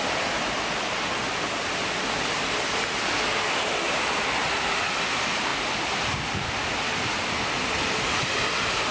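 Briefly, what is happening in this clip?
Traffic on a rain-soaked road: a steady hiss of tyres on wet asphalt.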